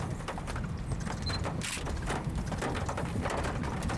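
Storm wind near a tornado rumbling low on the microphone, with scattered irregular ticks and knocks throughout.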